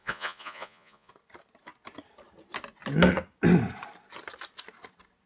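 Clear plastic blister packaging and plastic film crinkling and clicking as a boxed model locomotive is lifted out by hand. About three seconds in, a man's voice murmurs briefly twice.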